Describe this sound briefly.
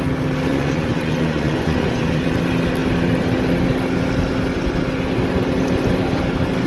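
Polaris snowmobile engine running steadily while riding along the trail.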